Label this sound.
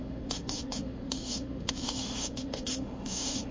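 cutlery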